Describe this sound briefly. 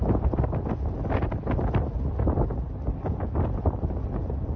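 Strong gusty wind buffeting the microphone: a constant low rumble broken by frequent irregular crackling gusts.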